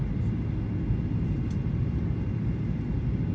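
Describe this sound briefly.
Steady cabin roar of a Boeing 737-800 airliner in flight on approach, its CFM56-7B turbofan engines and the airflow over the fuselage heard from a window seat over the wing.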